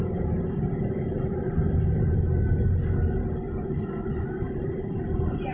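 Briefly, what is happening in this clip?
Cabin noise of a Volvo B9TL double-decker bus under way: its diesel engine and drivetrain give a steady low rumble with a constant hum above it.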